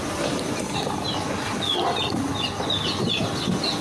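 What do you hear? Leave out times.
Chicks peeping.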